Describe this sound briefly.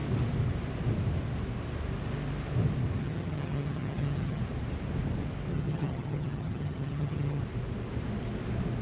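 Harbour ferry under way: a steady low engine drone mixed with the rushing, churning wake behind the stern and wind buffeting the microphone.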